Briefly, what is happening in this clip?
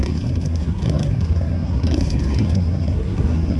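Yamaha MT-07 parallel-twin with an SC Project exhaust running under way, a steady deep rumble.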